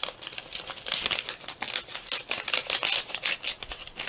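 Paper envelope being opened along its side: a dense run of short, crisp paper crackles, busiest from about a second in until near the end.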